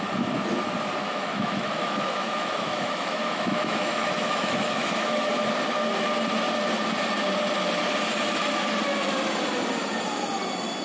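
A train running past, a steady rumble with a held whine whose pitch falls near the end, and a few short knocks from the wheels.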